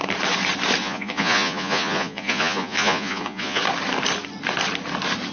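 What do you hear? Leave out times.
Shredded young papaya being squeezed and kneaded by hand: a faint, irregular crunching and crinkling of the strands. The kneading softens the papaya.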